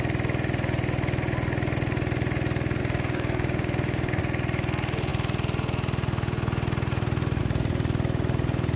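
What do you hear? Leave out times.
Small engine-driven water pump running steadily, pumping water out to drain the fish pond, with water gushing from its outlet pipe.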